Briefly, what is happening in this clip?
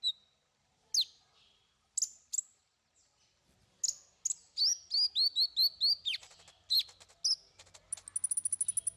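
Male kolibri ninja (van Hasselt's sunbird) singing: rapid strings of short, high-pitched chirps and trills, broken by a few brief pauses.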